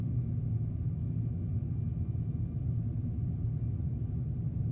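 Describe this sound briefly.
Steady in-cabin noise of a Boeing 777-200ER airliner in flight: a loud, even low rumble of engines and airflow, with a faint steady high whine over it.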